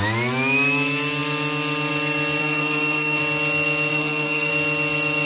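Hitachi CG33 brushcutter's 33 cc two-stroke engine revved from idle to full throttle. It climbs in pitch for about a second and a half, then holds a steady high-revving whine with its cutting head spinning free.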